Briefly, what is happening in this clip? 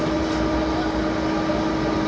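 Running sound of a DB class 186 electric locomotive hauling a freight train of about 900 tonnes, heard from the driver's cab. A steady hum holds one pitch throughout over the even rumble and hiss of the moving train.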